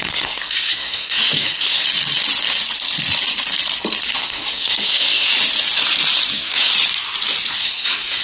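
Crinkling and rustling of thin disposable plastic gloves as jackfruit is pulled apart by hand, with scattered small clicks and soft taps.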